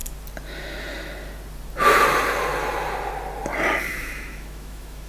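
A man breathing out heavily, one long breath about two seconds in and a shorter one about three and a half seconds in, as he takes a breath to compose himself.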